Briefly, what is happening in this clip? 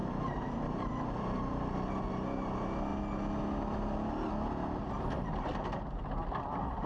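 Off-road rally car's engine heard from inside the cabin, its revs climbing and dropping as it is driven hard along a dirt track, with occasional knocks from the car.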